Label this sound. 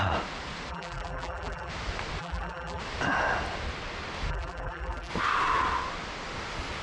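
river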